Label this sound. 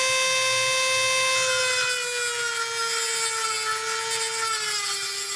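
rotary tool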